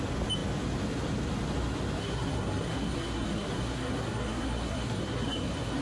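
Two short, high beeps from the Haas CNC control's keypad as keys are pressed, one about half a second in and another about five seconds later. Under them runs a steady hum from the running Haas VF-2 vertical machining center.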